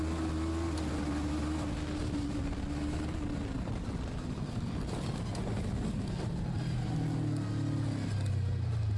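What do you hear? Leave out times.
Snowmobile engine running hard at a steady high pitch.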